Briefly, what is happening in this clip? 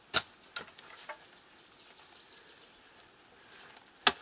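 A digging tool striking hard, frozen ground.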